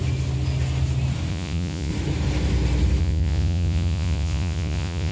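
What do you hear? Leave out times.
Steady low engine and road drone inside a vehicle's cabin while driving in heavy rain, with a hiss of wet tyres and rain.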